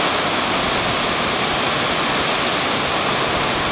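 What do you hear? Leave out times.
Kepler Cascades, a stepped waterfall on the Firehole River, rushing steadily.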